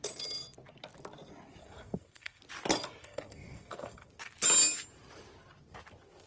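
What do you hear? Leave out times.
Irregular metal clinks, knocks and taps from hand tools and parts on a radial arm saw's metal frame as it is worked apart.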